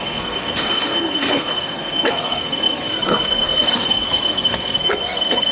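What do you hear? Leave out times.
Pigs grunting and giving short squeals in their pens, over a steady high-pitched whine.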